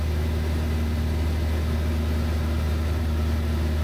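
Van's RV-7 light aircraft in flight: steady drone of its piston engine and propeller, a deep hum with a steady higher tone over it.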